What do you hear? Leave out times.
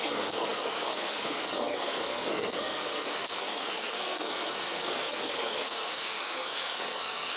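Steady heavy rain with a long roll of thunder.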